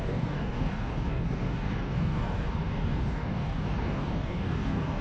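Steady, loud rush of wind, tyre and engine noise inside the cabin of a 2016 Subaru WRX STI accelerating past 200 km/h in fifth gear.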